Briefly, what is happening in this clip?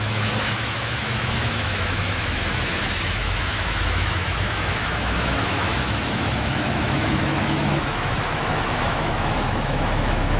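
Street traffic with a diesel city bus, a Mitsubishi Fuso U-MP218K, running as it pulls through a junction and away, its low engine note steady over a constant traffic hiss.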